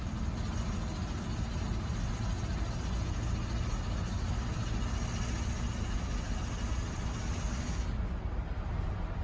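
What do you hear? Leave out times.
1965 International pickup driven at highway speed, heard from inside the cab: a loud, steady engine drone with road and wind noise.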